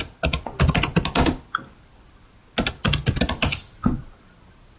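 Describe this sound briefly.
Typing on a computer keyboard.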